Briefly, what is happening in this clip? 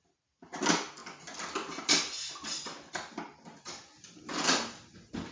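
Knocks, scrapes and rustling from someone moving about a small kitchen.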